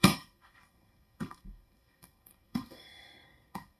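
A metal spoon clinking against a ceramic bowl while stirring a thick, creamy fruit mixture: four separate faint clicks, the first the loudest, with a brief faint ringing scrape about three seconds in.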